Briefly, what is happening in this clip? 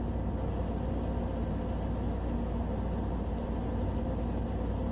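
Steady low hum and rumble under an even hiss of light rain.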